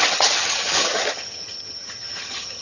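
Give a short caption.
Footsteps crunching through dry leaf litter.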